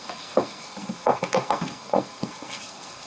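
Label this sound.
paintbrush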